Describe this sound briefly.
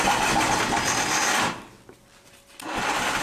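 Caterpillar gasoline pony (starting) motor being cranked by its electric starter, with ether as starting fluid, in two goes.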